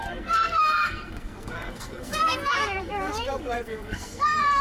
Voordijk, Abcoude, Netherlands - Children playing at local playground
Recorded with two DPA's 4061 as a binaural setup/format.